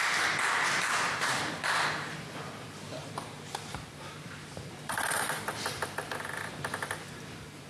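Celluloid-type table tennis ball clicking off bats and table in a fast rally, a sharp click about every half second, stopping about two seconds in. A little after five seconds, a quick cluster of light, ringing clicks that thins out over the next two seconds.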